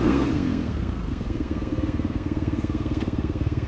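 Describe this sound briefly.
2023 KTM 350 XC-F's single-cylinder four-stroke engine running hard under constantly changing throttle on tight dirt single track, its pitch rising and falling with the rider's inputs.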